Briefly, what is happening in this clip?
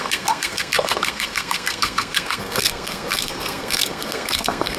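Eggs being beaten with chopsticks in a wooden bowl.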